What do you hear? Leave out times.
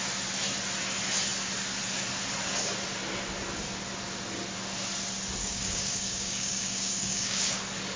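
Power-washer wand spraying a steady high-pressure water jet against a screen-printing screen, hissing without pause as it rinses off the softened stencil and ink, with a steady low hum underneath.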